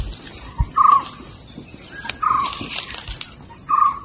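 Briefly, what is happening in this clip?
A steady high insect buzz.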